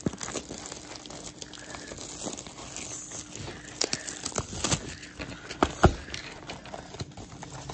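Plastic shrink-wrap being torn and crinkled off a cardboard trading-card box, with sharp clicks and knocks as the box is handled and tipped over. The loudest knock comes about five and a half seconds in.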